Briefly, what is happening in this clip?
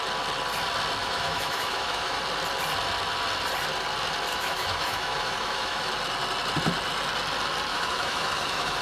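Electric drive motor and gear train of a 3D-printed remote-control Land Rover Defender model running steadily, its wheels spinning freely on stands with no load.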